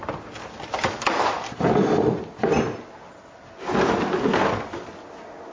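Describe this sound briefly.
Hand tools clattering and knocking together as hands rummage through plastic milk crates of tools, in irregular bursts of rattling with short pauses between.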